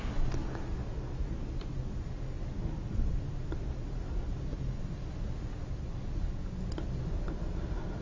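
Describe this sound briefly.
Steady low rumble of background noise with a few light clicks and knocks, from a plastic mixing bucket being handled and tipped as liquid casting plaster is poured.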